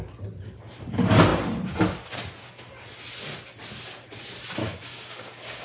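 Handling sounds at a desk: a single knock, then a louder clatter about a second in as objects are set down, followed by paper rustling and shuffling.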